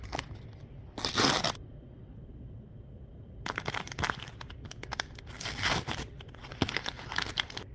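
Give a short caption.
Shiny plastic wrapper of an L.O.L. Surprise Mini Sweets blind pack crinkling and tearing as it is opened by hand.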